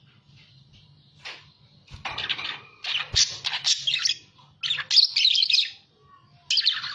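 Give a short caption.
Budgerigars chattering and warbling in rapid, busy twitters, in long runs broken by short pauses, over a faint low hum.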